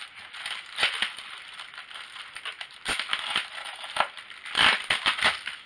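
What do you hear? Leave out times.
Plastic bag of small parts crinkling and crackling as it is pulled free of a styrofoam packing insert.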